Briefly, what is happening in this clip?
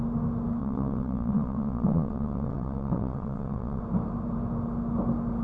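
Airport electric train running at speed, heard inside the carriage: a steady rumble with a constant low hum and a few light knocks.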